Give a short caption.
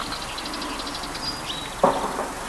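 Several wild birds singing and calling over a steady background hiss: short high chirps, fast repeated trills and a falling series of notes.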